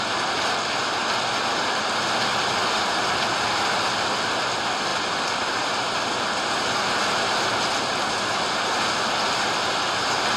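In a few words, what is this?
rain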